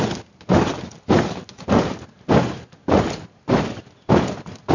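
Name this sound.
marching footsteps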